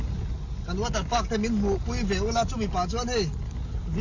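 A person speaking in an unfamiliar language over the steady low rumble of a car moving, heard from inside the cabin.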